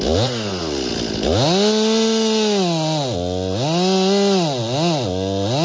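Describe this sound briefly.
Stihl MS 261 C-M two-stroke chainsaw cutting through a large downed white pine log. The engine revs up to full throttle in several runs and drops back between them.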